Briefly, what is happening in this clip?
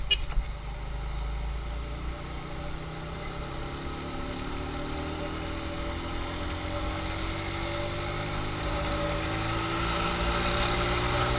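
Motorcycle engine running while riding.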